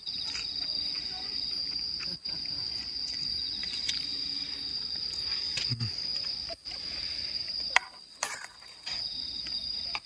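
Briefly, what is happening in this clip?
Crickets trilling steadily in a high pitch, with a few sharp clicks and taps of chopsticks against metal camp cookware.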